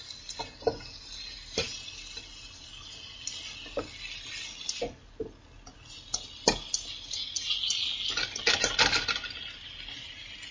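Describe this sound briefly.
A spatula tapping and scraping against a nonstick wok as chayote strips and ground meat are stir-fried, in scattered irregular knocks.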